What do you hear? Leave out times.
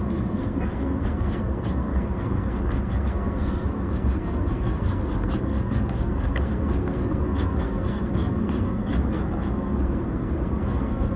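Wooden graphite pencil scratching on paper in many short, faint strokes as lines are traced over, against a steady low background hum.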